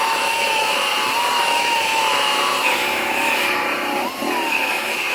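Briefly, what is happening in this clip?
Narrow belt file sander grinding down aluminum weld beads on a truck cab corner.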